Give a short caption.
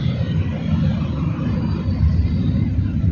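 Low, steady rumble of a car driving slowly, heard from inside the cabin.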